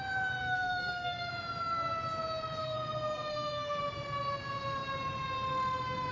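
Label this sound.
siren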